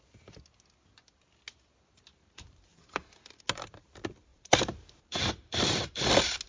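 Scattered light clicks of a socket and its flexible extension being fitted onto the blower motor's 7/32 screw. Then a sharp click and three short loud bursts about a second before the end, as the screw is turned out.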